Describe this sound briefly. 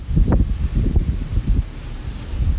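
Wind buffeting a phone's microphone.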